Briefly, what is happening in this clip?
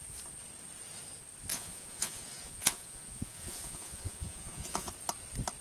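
Hands packing and shaping clods of damp earth into a small makeshift stove: irregular soft thumps with scattered sharp clicks.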